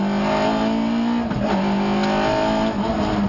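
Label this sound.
rally car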